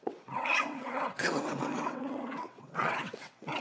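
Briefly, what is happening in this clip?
Dogs growling in rough play-fighting.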